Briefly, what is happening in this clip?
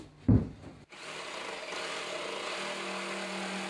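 A few knocks and scrapes as a fiber cement board is handled.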